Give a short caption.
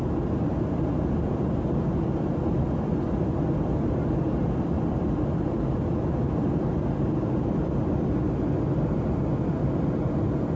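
Steady cabin noise of a Boeing 737-400 in flight: a loud, even rush of its CFM56-3 jet engines and airflow, heard from a window seat over the wing.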